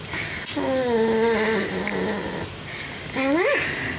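A voice hums a long 'mmm' that drifts slightly down in pitch, just after a brief click. Near the end comes a short vocal sound rising in pitch.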